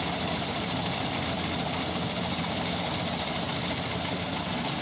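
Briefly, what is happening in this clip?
Kubota rice combine harvester running steadily while it cuts and threshes rice: a diesel engine together with the whir of its cutting and threshing machinery.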